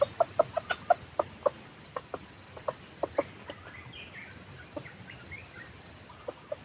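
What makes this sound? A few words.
junglefowl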